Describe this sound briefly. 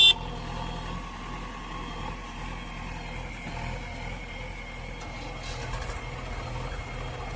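Diesel engines of a JCB 3DX backhoe loader and a Swaraj 735 tractor running steadily.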